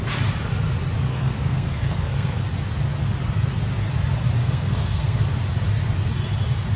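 Outdoor ambience: short, high chirps repeating about once a second over a steady low hum.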